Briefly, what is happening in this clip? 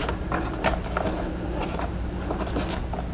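Hands handling wiring: scattered light clicks, rustles and scrapes as wire leads and plastic connectors are pushed down into the wiring channel of a model plane's foam fuselage, over a steady low hum.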